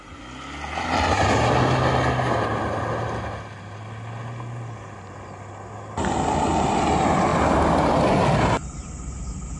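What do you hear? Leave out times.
Ford Endeavour SUV accelerating hard from a standstill, heard inside the cabin.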